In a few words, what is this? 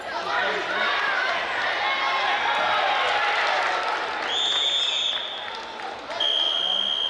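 referee whistle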